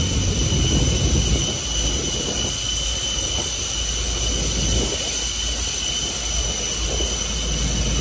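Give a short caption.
Steady whine and rush of a running aircraft jet turbine, two high steady tones over a broad roar.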